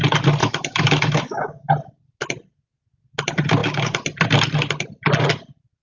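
Rapid typing on a computer keyboard in two bursts, separated by a pause of about two seconds that holds a couple of single clicks.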